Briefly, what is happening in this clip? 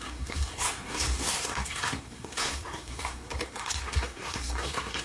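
People chewing and crunching tortilla chips in a taco salad, in many irregular crunches.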